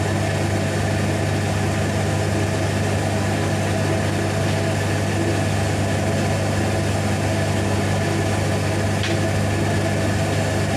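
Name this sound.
washing machine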